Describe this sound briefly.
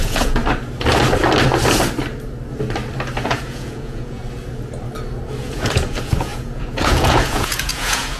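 Paper takeout bag and food wrappers rustling and crinkling as they are handled and opened, in several separate bursts.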